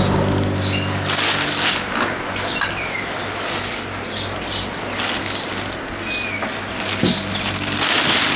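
Thin plastic bag crinkling as it is handled, in short bursts about a second in and again near the end, while onion rings and flour are put into it for tossing.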